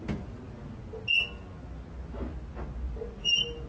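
Two brief, high-pitched, whistle-like squeaks about two seconds apart, over low background hiss.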